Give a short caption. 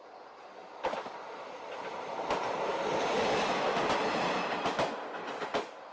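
Diesel railcar passing over a level crossing.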